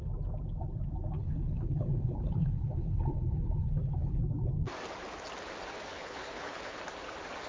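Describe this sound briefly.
Water sound from the soundtrack of underwater footage.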